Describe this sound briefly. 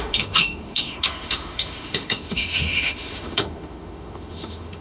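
Socket ratchet clicking in short runs as the cylinder head nuts of a Minarelli V1 50cc two-stroke moped engine are undone in a crisscross pattern, with brief pauses between strokes.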